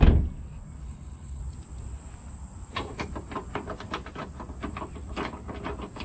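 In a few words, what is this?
trailer winch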